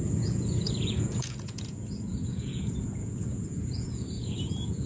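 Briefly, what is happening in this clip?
Small birds chirping repeatedly over a steady low rumble of wind on the microphone, with a thin steady high-pitched tone throughout.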